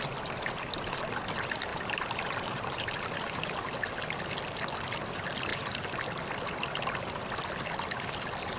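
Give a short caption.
Aquarium water trickling and splashing steadily.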